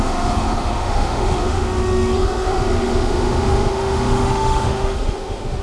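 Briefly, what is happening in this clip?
Stinger Motorsport Mustang race car's engine pulling hard, heard from inside the cockpit. Its note climbs slowly through long runs.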